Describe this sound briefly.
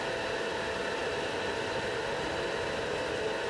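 Steady whir of a small electric motor with a fan, holding an even pitch with a few steady tones over a loud hiss.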